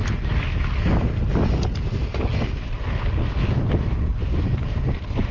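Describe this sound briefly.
Wind buffeting the camera microphone over the rumble of mountain bike tyres rolling on a gravel road.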